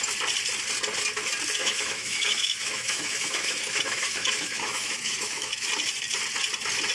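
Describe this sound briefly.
Coinstar coin-counting machine taking in a steady stream of 1p and 2p copper coins pushed by hand from its tray: a continuous dense rattle and clinking of coins running through the machine as they are counted.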